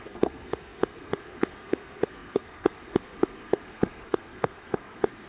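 Steady, even ticking, about three ticks a second.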